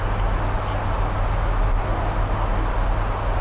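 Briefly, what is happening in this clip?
Aquarium equipment humming steadily, a low electrical hum under a constant even hiss.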